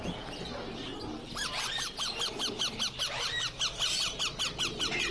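A group of green ringneck parakeet chicks calling in a fast, steady series of short, squeaky calls, about three or four a second, starting about one and a half seconds in.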